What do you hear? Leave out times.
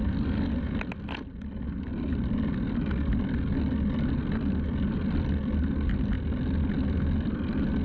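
Wind buffeting the microphone of a handlebar-mounted camera on a moving road bike: a loud, steady, low rumble with no words.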